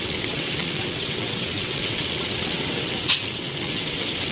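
Masala-coated fish deep-frying in large karahi woks of hot oil, sizzling steadily. One sharp clink about three seconds in.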